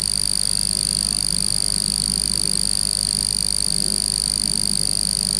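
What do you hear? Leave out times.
Steady background noise of a computer recording setup: a low electrical hum with constant high-pitched whining tones, unchanging throughout.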